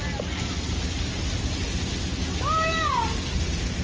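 Outdoor water-play ambience: steady noise of running and splashing water with a constant low rumble, and a child's high, drawn-out voice rising and falling about two and a half seconds in.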